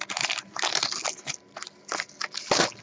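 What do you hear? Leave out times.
Plastic shrink wrap and cardboard packaging on a sealed box of trading cards crackling and tearing as the box is unwrapped and opened. It comes in short irregular bursts.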